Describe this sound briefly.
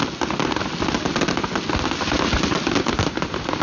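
Fireworks display going off: a dense, unbroken barrage of bangs and crackling.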